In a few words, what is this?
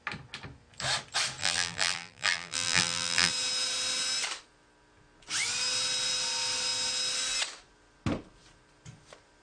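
cordless drill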